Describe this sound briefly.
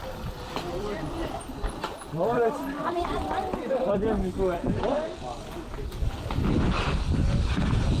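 People talking nearby.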